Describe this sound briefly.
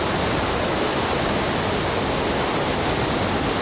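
Waterfall: a steady, even rush of falling water that fills the whole sound.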